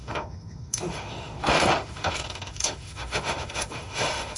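Metal clicks and scrapes as old brake pad clips are pried off a caliper bracket, with a longer scrape about two seconds in.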